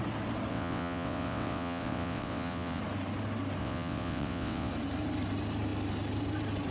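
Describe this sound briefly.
Scania R580 V8 truck engine running steadily at low revs under load as the tractor unit crawls along a gravel road pulling a low-loader carrying an excavator.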